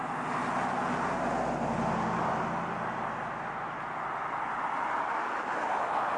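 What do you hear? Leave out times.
Road traffic.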